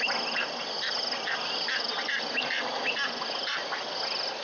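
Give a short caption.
Wild animal chorus.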